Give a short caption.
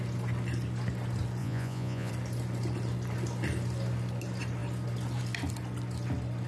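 A dog eating pizza off a ceramic plate, with scattered light clicks of a metal fork against the plate. Under it runs a steady low hum with a light hiss.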